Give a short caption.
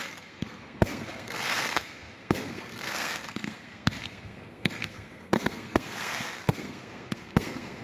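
Aerial firework shells launching and bursting in quick succession.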